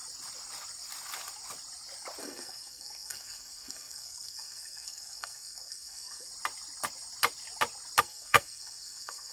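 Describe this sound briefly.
A steady, high insect chorus.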